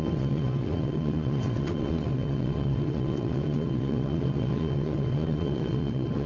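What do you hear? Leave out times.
Cabin sound of an ATR 42-600 taxiing: its two Pratt & Whitney PW127 turboprops running steadily at taxi power, a low propeller drone with a thin steady whine on top, heard from inside the cabin.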